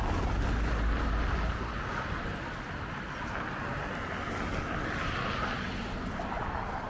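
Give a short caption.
City street ambience.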